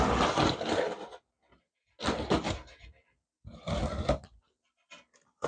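Packing tape being ripped open along the top seam of a cardboard box, in four rasping rips: a long one at the start, two shorter ones in the middle and another just before the end.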